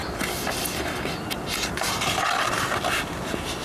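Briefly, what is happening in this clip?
A hardback picture book being handled and its page turned.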